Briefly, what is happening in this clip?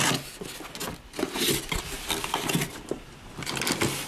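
Hard plastic toy pieces being handled and taken out of a cardboard box: irregular clattering, rustling and knocks.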